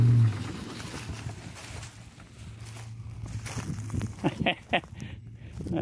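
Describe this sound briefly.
Pickup truck engine pulling a BMW E30 out of a field on a tow strap.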